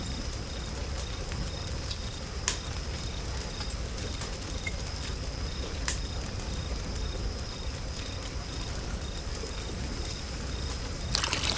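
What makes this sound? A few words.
wood fire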